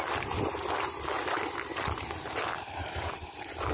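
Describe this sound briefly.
Footsteps crunching on a loose stony gravel bed at a steady walking pace.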